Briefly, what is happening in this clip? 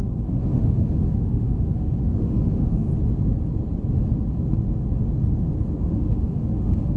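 Steady low rumble inside the cabin of an Airbus A321-231 in flight, from its IAE V2500 engines and air rushing past the fuselage, heard from a seat over the wing.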